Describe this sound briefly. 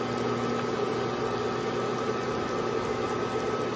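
A pot of bulalo broth with onion, garlic and peppercorns bubbling at a rolling boil over a steady hum.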